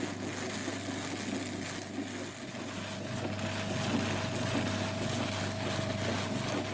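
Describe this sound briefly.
Drum carder running with a steady hum, its toothed drums spinning as wool fibre is fed in and carded.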